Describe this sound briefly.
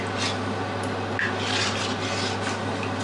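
Metal ladle stirring rice and milk in an enamelled pot, scraping and clinking against the pot several times.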